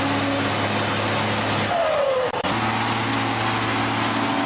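LIAZ truck's diesel engine running hard and steadily under load as the truck churns through deep mud. About two seconds in the engine note briefly drops away with a falling whine, then picks up again.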